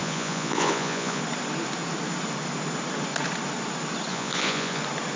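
A sharp pop from a pitched baseball about a second in, then two fainter clicks later on.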